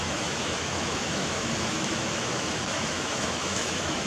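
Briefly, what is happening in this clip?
Steady, even hiss of background noise, with no distinct sounds standing out.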